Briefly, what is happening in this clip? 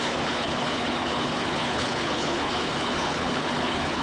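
Diesel railcar's engine idling steadily while the train stands in the station: an even low hum made of several steady tones.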